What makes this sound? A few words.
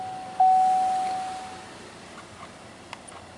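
car chime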